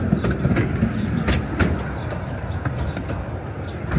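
Narrow-gauge train carriages rolling past on the track: a steady rumble with irregular sharp clicks as the wheels run over the rail joints.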